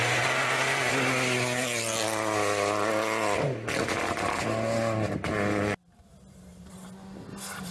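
Rally car engines at full throttle. One car accelerates through a bend, its revs climbing, dropping sharply about three and a half seconds in, then climbing again. After an abrupt cut, a second rally car approaches, its engine growing steadily louder.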